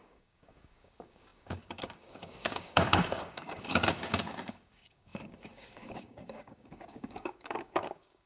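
Tools clinking and clattering as a hand rummages through a Stanley toolbox, with a run of loud rattles and knocks about two and a half to four seconds in, then lighter clicks.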